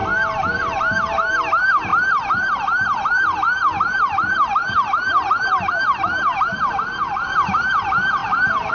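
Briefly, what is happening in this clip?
Police car sirens sounding together, several overlapping.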